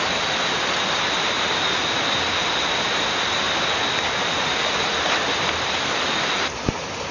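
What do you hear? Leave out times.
Steady rush of a waterfall and its stream. A thin, high, steady tone sits above it, and a few soft knocks come through.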